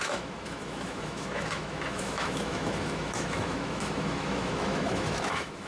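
Cardboard box being opened by its pull-tab tear strip: scattered clicks and rustles of cardboard, then a longer rip that builds and ends with the loudest snap near the end.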